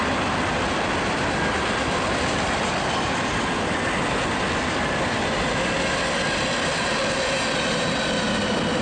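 Freight train cars rolling past: the steady running noise of steel wheels on the rails.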